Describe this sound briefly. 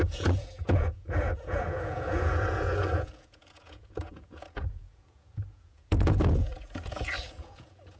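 Knocks and scrapes in a wooden hoopoe nest box.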